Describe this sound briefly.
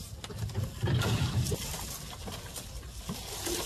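A handful of knocks and thuds at uneven intervals, with rustling between them.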